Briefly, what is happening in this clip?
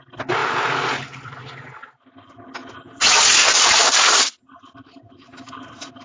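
Three rushes of hissing noise over a steady machine hum.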